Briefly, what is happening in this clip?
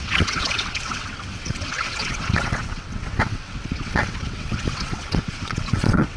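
Water lapping at a plastic sit-on-top kayak, with wind on the microphone. About six uneven knocks and clunks sound on the hull.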